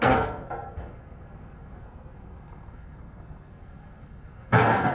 Sahurs, France - Sahurs ferry
Recording of Sahurs - La Bouille ferry, charging cars in aim to go to La Bouille, from the Seine bank.
18 September 2016